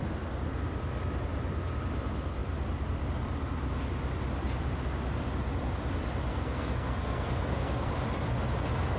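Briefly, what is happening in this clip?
CSX freight train rolling slowly past at close range: diesel locomotive rumbling.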